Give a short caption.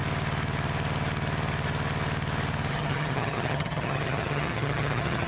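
Ursus C-335 tractor's two-cylinder diesel engine running steadily.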